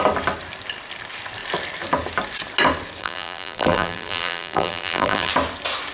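Plastic serving spoon scraping and knocking in a nonstick pan of chicken adobo as pieces are scooped out: about eight short knocks and scrapes over a steady faint sizzle from the pan.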